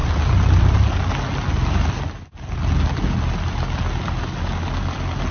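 Heavy rain on a tent's flysheet, heard from inside the tent: a steady hiss with a deep rumble underneath. The sound drops out for a moment about two and a half seconds in.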